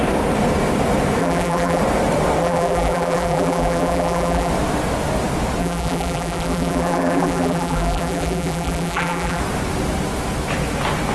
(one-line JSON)
{"title": "Ascolto il tuo cuore, città. I listen to your heart, city. Several chapters **SCROLL DOWN FOR ALL RECORDINGS** - Round midnight at spring equinox in the time of COVID19 Soundscape", "date": "2020-03-21 23:38:00", "description": "\"Round midnight at spring equinox in the time of COVID19\" Soundscape\nChapter XVII of Ascolto il tuo cuore, città, I listen to your heart, city\nSaturday March 21th - Sunday 22nd 2020. Fixed position on an internal terrace at San Salvario district Turin, eleven days after emergency disposition due to the epidemic of COVID19.\nStart at 11:38 p.m. end at OO:37 a.m. duration of recording 59'17''.", "latitude": "45.06", "longitude": "7.69", "altitude": "245", "timezone": "Europe/Rome"}